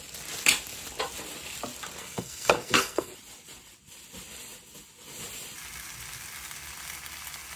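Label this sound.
frying food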